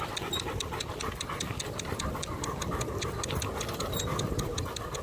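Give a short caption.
German Shepherd panting as it runs alongside a moving bicycle, over the steady rushing noise of the ride.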